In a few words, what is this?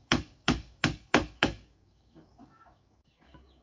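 tool strikes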